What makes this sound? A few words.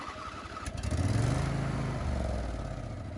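lawn tractor engine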